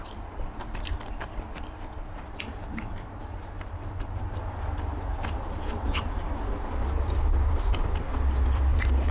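A person chewing food close to a clip-on microphone: wet mouth and chewing sounds with scattered short clicks, growing louder in the last few seconds.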